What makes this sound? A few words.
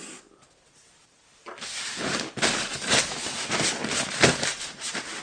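marker pen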